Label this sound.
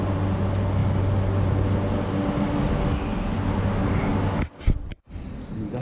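machine hum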